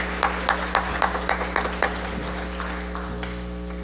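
One person clapping nine times in an even beat, a little under four claps a second, stopping about two seconds in. A steady low hum runs underneath.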